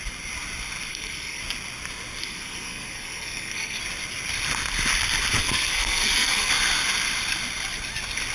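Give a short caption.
Small surf waves washing and sloshing in the shallows close to the microphone.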